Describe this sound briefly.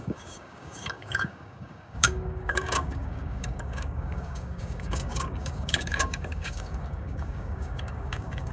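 Scattered small metal clicks and taps as an oil pressure gauge and its brass fittings are handled and fastened into a bracket with a hand tool.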